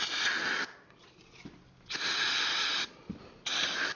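Aerosol can of brake cleaner sprayed in short bursts into a wheel cylinder bore to flush out honing residue. There are three hissing sprays: the first stops about a second in, the second lasts about a second, and a short one comes near the end.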